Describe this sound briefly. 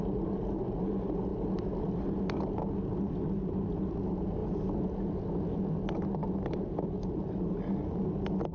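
Steady wind rumble on the microphone of a bike-mounted action camera as a road bike climbs at about 20 km/h, with a few faint ticks scattered through it.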